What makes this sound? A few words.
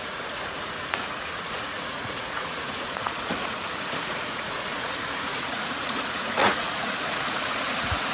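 stream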